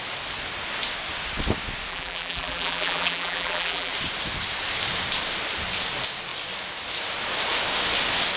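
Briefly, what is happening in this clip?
Heavy rain falling steadily, a dense, even hiss of rain on surfaces.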